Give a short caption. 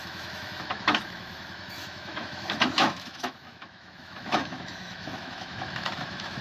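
Cat 428C backhoe loader's diesel engine running under load as the backhoe bucket digs out a large poplar stump. Frequent sharp knocks and cracks come from the bucket working through soil and roots, and the engine sound drops briefly a few times.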